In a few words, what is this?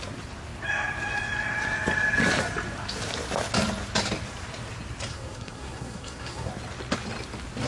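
rooster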